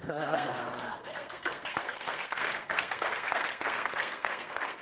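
Audience applause, with a burst of laughing voices in the first second, then dense clapping that goes on steadily.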